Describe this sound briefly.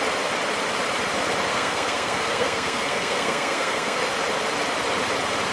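Muddy river water rushing steadily out through the culverts of a concrete sluice and churning into white water below it.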